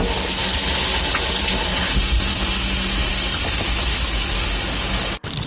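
Plant-based Beyond Burger patties sizzling in hot olive oil in a stainless steel frying pan: a steady hiss with a few pops. It cuts out for an instant about five seconds in and comes back quieter.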